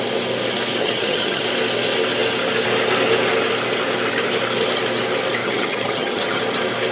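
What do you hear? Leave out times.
Water running steadily through an aquarium siphon hose as the tank is drained.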